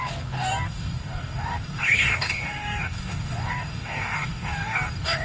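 Macaques giving repeated short, high coo calls, each rising and falling in pitch, about two a second, with louder calls about one and a half seconds in and near the end.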